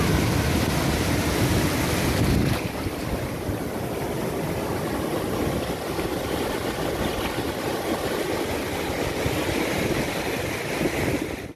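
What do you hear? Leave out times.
Sea surf on a sandy shore: small waves breaking and washing up the beach in a steady rush.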